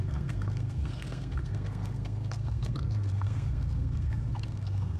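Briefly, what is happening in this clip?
A dog eating raw meat from a glass bowl: irregular wet chewing, smacking and clicking of its jaws, with a steady low rumble underneath.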